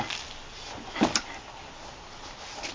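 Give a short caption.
Wood being handled and worked by hand: irregular knocks, scrapes and rubs of wood on wood.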